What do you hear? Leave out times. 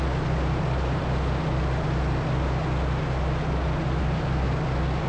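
Passenger ferry's engines running steadily at cruising speed, a low drone with a regular throb, over the rush of water churned up in the wake.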